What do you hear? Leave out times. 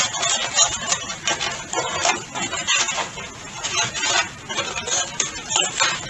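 Utility knife blade cutting through a styrofoam sheet: faint, irregular scratching and crackling of the foam.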